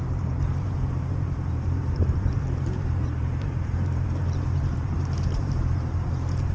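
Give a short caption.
Outboard motor of a center-console fishing boat idling with a steady low hum.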